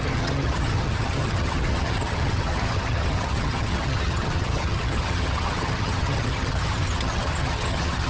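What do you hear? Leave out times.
A swollen river in flood rushing past: a steady wash of water noise with a low rumble underneath.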